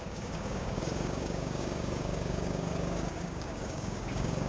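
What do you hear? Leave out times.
Go-kart engine running under the driver, its pitch rising and falling repeatedly as it revs up on the straights and drops back into the corners.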